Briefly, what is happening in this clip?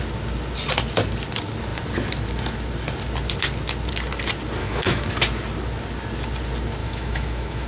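Trading cards in plastic sleeves and holders being handled and gathered into a stack: a few scattered light clicks and taps.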